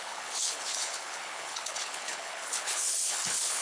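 Soft rustling and a few light taps of small cardstock die cuts being handled and laid out on a work surface, with a louder rustle about three seconds in.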